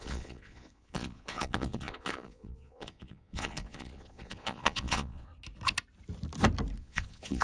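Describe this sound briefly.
Metal carabiner clinking and rattling against the steel hasp latch of a wooden chicken-coop door as it is unclipped, with irregular knocks and clatter as the door is worked open.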